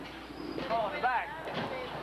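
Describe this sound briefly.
Bowling alley din: the steady rumble of bowling balls rolling down the lanes.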